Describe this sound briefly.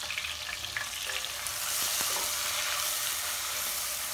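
Sliced onions sizzling in hot mustard oil as they are stirred with a wooden spatula.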